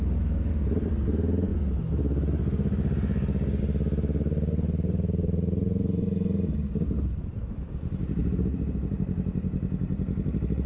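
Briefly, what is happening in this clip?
Kawasaki Ninja 250 FI parallel-twin engine running through an Austin Racing aftermarket exhaust while the bike is ridden.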